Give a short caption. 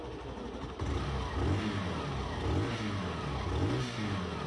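Hero Glamour Xtec's 125 cc air-cooled single-cylinder four-stroke engine running through its new exhaust silencer.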